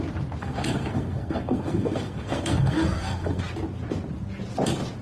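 An interior door being pushed open and handled, heard as a few sharp clicks and knocks spaced about a second and a half apart, with a dull thump a little past halfway.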